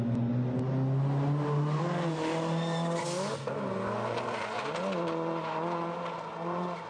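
Drift cars' engines revving hard through a sideways slide, pitch climbing and dipping as the throttle is worked, over the hiss of tyres squealing. There is a brief louder rush of hiss about three seconds in.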